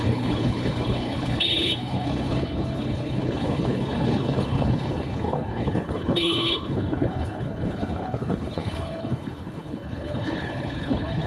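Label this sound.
motorcycle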